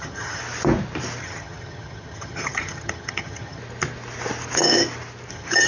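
Spice containers and dishes being handled on a table while a bacon cure is mixed: a solid knock about half a second in, a few light clicks, then two short clattering rattles near the end.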